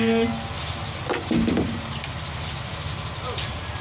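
A short held pitched tone cuts off about half a second in. About a second later comes a loud knock with a brief ring from the strings as the acoustic guitar is handled and set down.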